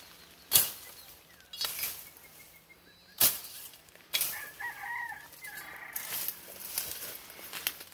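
Machete chopping through brush: about four sharp cuts, with leaves and stems rustling in between. A rooster crows once near the middle.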